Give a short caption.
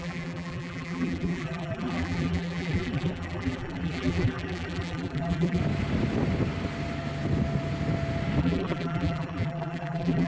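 Deutz-Fahr tractor engines running under load while pulling and running a Dewulf trailed harvester, its webs and elevator chains rattling steadily.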